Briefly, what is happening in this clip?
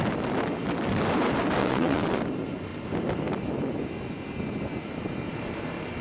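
Wind buffeting the microphone of a moving motorcycle, with its engine running underneath.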